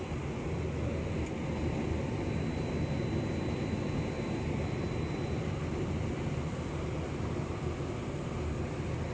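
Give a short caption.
French fries production line running: a steady mechanical whir from the conveyor drives and large axial blower fans, over a low hum.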